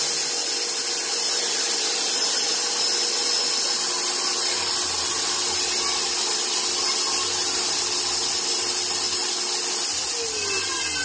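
KitchenAid Professional HD stand mixer running at speed with its wire whip beating mashed sweet potato, a steady motor whine. Near the end its pitch slides down and it fades as the mixer is switched off and winds down.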